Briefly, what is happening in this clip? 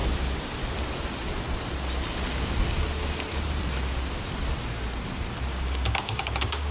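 Steady low road and engine rumble inside a moving Toyota Tacoma pickup's cab.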